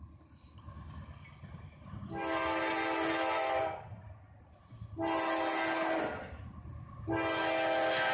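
CSX diesel locomotive's air horn sounding for a grade crossing: a long blast, a shorter one, then a third held on. The low rumble of the approaching train runs underneath and grows toward the end.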